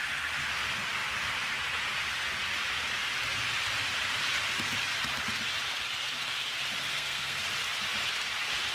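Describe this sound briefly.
HO scale model freight train running past close by: a steady hiss of metal wheels rolling on the track.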